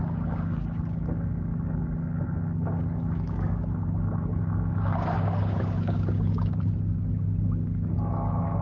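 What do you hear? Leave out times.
Seawater splashing and sloshing in irregular bursts around a swimmer, over a steady low hum.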